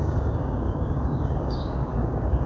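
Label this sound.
bird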